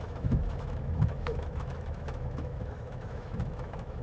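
GMC Hummer EV pickup crawling up a steep dirt incline, its augmented propulsion sound giving a low, V8-like hum that swells and fades unevenly, over a faint steady whine and scattered light ticks.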